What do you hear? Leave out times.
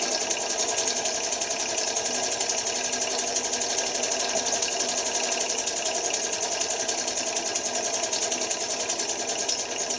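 Homemade single-cylinder four-stroke spark-ignition engine with a rotary valve and glass cylinder, running steadily on petrol vapour with a fast, even mechanical clatter.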